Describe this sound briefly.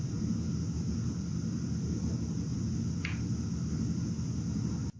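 Spirit box radio scanner sweeping through stations.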